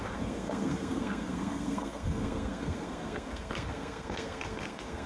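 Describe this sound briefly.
American Bully puppies scuffling in a hard plastic kiddie pool, their claws and paws clicking and knocking on the plastic.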